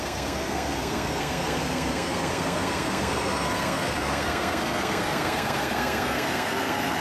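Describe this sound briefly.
Mazda BT-50 diesel ute running on a chassis dynamometer during a power run, under the steady rush of a large cooling fan.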